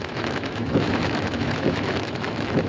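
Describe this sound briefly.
Heavy rain pelting the car's windscreen and body, heard from inside the car: a dense, steady patter of countless drops.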